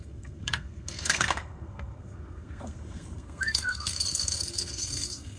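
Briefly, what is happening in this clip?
A tabletop chain-reaction contraption of dominoes, wooden blocks and balls running.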